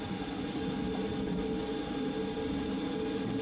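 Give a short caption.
Running noise inside a 24-series sleeper coach of the Hokutosei express moving at speed: a steady rumble of wheels on rail under a constant hum. A few faint knocks come through now and then.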